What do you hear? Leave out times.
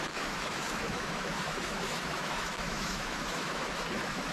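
Steady rushing outdoor background noise with a few faint clicks.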